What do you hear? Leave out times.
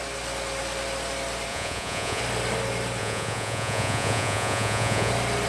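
Small engine of the feed-making machinery running steadily at constant speed.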